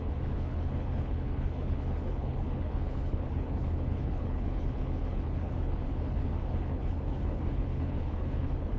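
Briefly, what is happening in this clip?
Vehicle cruising along a wet highway, heard from inside the cab: a steady low engine and road drone with tyre hiss, unchanging throughout.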